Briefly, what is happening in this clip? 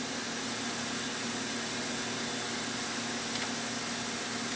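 Okamoto OGM-820UST universal cylindrical grinder running with its work head switched on: a steady electric hum carrying one low tone.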